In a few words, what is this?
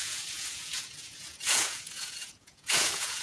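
grass rustling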